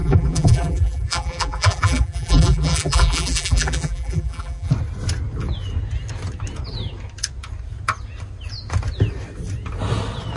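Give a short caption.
Scattered metallic clicks and knocks of hand tools on a stripped-down jet-ski engine.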